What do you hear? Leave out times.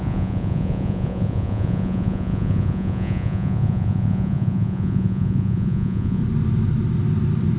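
Large wall-mounted ventilation fans running: a loud, steady low drone with a constant hum.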